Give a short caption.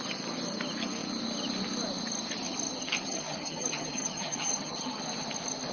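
Crickets and other night insects trilling in a steady, high-pitched chorus, over a faint low background murmur.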